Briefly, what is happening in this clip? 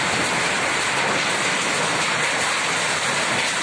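Heavy hail and rain pelting down on roofs and parked vehicles: a dense, steady din of countless impacts that stays at one level.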